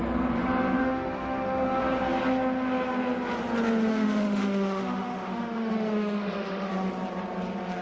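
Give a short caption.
Race car engine at high revs going past on the track, its note sliding down in pitch as the car passes.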